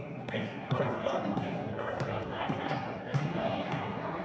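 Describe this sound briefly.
Youth basketball game: spectators and players shouting over the play, with the basketball bouncing on the hardwood court and short high sneaker squeaks.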